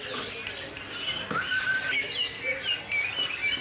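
Caged songbirds chirping and calling: a scatter of short, high chirps and quick hooked notes, with one brief steady whistle about one and a half seconds in.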